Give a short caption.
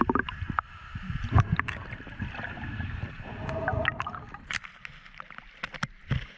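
Water sloshing and gurgling against a spearfisher's camera as he swims at the surface and underwater, with many sharp knocks and splashes throughout.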